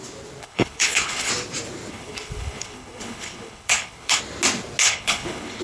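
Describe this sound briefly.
Plastic toy light-up swords clacking against each other in a mock sword fight.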